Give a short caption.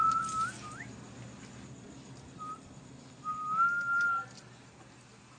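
A person whistling a few short, clear phrases.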